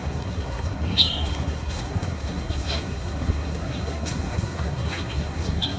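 Sparrows giving short, scattered chirps, the clearest about a second in, over a steady low rumble.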